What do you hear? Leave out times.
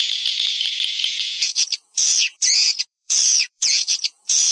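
Swiftlet calling-sound recording, a lure played to draw swiftlets into a nesting house.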